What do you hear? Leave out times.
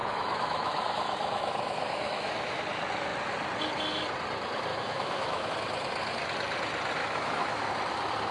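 Engines of a procession of vintage farm tractors running as they drive past one after another.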